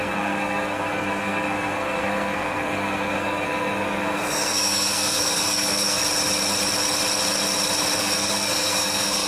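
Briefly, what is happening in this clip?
Metal lathe running and turning a small brass pump valve.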